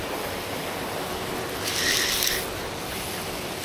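Spinning reel sounding once in a short mechanical burst, under a second long, about one and a half seconds in, as a hooked nenue is fought on the rod. Surf washes over the rocks throughout.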